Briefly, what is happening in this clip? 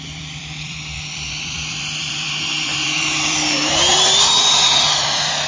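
Freewing Avanti S 80 mm electric ducted-fan sport jet flying a low pass.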